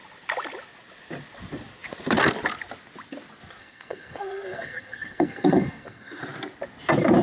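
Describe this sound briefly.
Wooden gaff and oar handles knocking and bumping against the hull of a small plastic rowboat.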